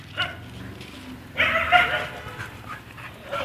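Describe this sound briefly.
Puppies yelping.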